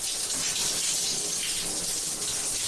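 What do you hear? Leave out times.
Handheld shower sprayer running a steady, low-pressure jet of water onto the mesh of an LG inverter air conditioner's plastic air filter, rinsing the caked dust out of it: an even, steady hiss of spray.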